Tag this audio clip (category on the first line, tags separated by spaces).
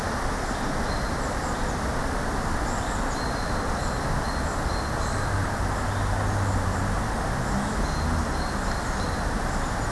Soundscapes > Nature
weather-data alice-holt-forest nature modified-soundscape field-recording raspberry-pi Dendrophone sound-installation soundscape phenological-recording natural-soundscape artistic-intervention data-to-sound